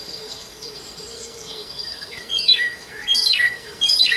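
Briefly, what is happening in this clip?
Several songbirds singing and chirping together.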